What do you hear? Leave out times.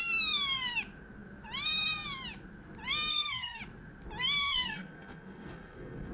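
Young kittens mewing.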